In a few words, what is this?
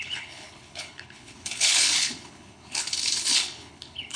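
Velcro strap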